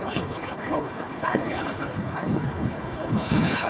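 Players' voices calling and shouting on a futsal pitch during play, with a loud, high-pitched shout near the end.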